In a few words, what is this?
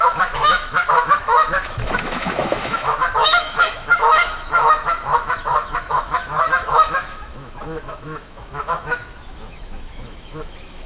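goose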